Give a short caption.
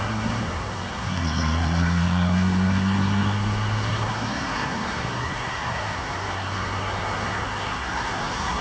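Diesel engine of a Unimat 4S track tamping machine running as it approaches.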